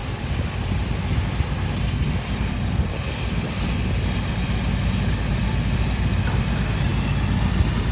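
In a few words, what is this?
vehicle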